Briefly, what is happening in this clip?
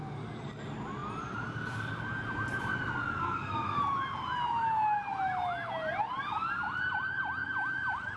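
Fire engine sirens switching between a slow rising-and-falling wail and a fast yelp.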